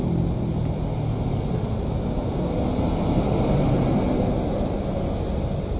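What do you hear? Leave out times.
Road traffic rumbling past, muffled.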